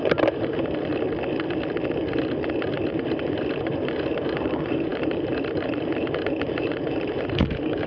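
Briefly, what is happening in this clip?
Steady wind and road noise on a bike-mounted action camera's microphone while cycling.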